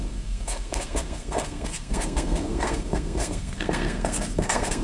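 Pen writing on paper: faint, irregular scratching strokes and light taps of the pen tip as a line of formula is written out by hand.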